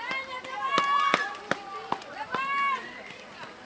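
Spectators' high-pitched voices shouting to runners, in two calls, one in the first second and one near the end of the third, over the sharp slap of running footsteps on asphalt.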